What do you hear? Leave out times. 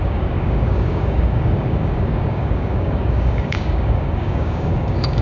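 Steady low background rumble.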